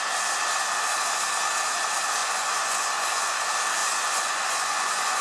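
Heat gun blowing a steady rush of hot air up through a flour-sifter coffee roaster, with a cordless right-angle drill turning the sifter's crank and a thin steady whine. Mid-roast, before first crack: no popping yet.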